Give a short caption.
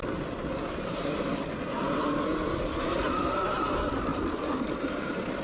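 Sur-Ron 7 kW electric dirt bike being ridden, its motor whine rising and falling with speed over a steady rush of wind and riding noise.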